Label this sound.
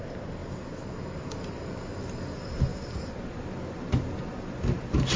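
impact driver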